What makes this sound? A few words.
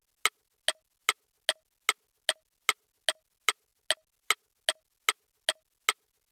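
clock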